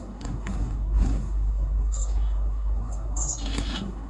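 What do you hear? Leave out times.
Small songbirds at the feeders giving short, high chirps scattered throughout, with a few sharp clicks.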